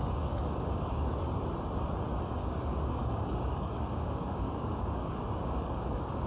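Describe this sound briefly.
City street traffic heard from above.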